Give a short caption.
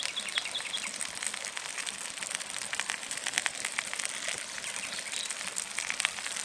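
Lamb ribs and potatoes sizzling on a hot stone slab over a wood fire: a steady hiss full of fine crackling ticks.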